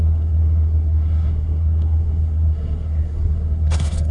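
Steady low rumble of a car running, heard from inside the cabin, with a couple of brief rustles near the end.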